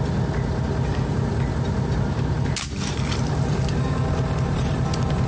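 A single sharp crack from a suppressed .25-calibre AirForce air rifle being fired, about three seconds in, over a steady low rumble.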